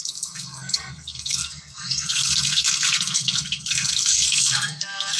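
Water splashing and dripping, as when water is poured or used for rinsing during chicken dressing; it grows louder and busier about halfway through.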